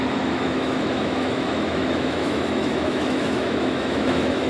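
Steady machinery noise: an even hiss with a constant low hum, unchanging throughout.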